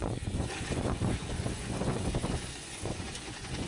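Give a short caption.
Mountain bike riding fast down a dirt flow trail: wind rushing over the camera microphone and the bike rattling and rumbling over the ground.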